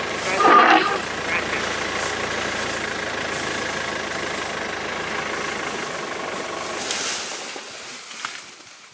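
Safari vehicle's engine running with a steady low hum, fading away about seven and a half seconds in. A brief loud sound comes about half a second in.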